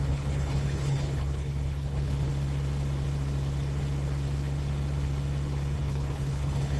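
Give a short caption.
The AGT QK18KXS-C mini excavator's engine idling steadily with its new 100-amp one-wire alternator fitted, a test run with no shutdown.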